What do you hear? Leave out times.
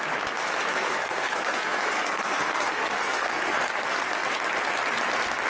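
Theatre audience applauding: a steady, sustained round of clapping.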